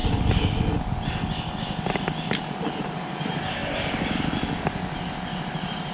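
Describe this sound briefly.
Road traffic crossing the bridge overhead.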